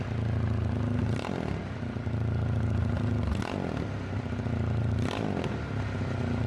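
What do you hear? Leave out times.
Honda CG motorcycle's single-cylinder four-stroke engine idling as it warms up on its first start of the day.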